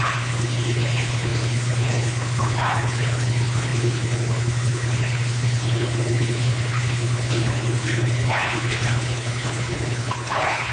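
Steady hiss of water spraying down on a young rhinoceros calf and a wet concrete floor, over a steady low hum. A few brief squeals from the calf come now and then.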